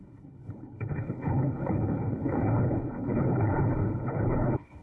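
Plastic toy caterpillar pushed along carpet, its wheels clicking and rattling. It starts about a second in, runs for roughly four seconds and stops abruptly near the end.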